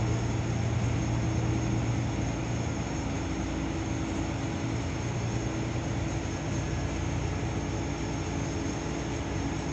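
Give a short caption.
Volvo B12BLEA articulated bus's diesel engine and drivetrain running under way, heard from inside the cabin as a steady drone with road noise.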